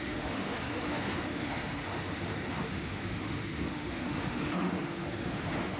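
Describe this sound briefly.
Industrial plastic shredder (Net Plasmak Shredder-1200) running with a steady noise while crushing PVC.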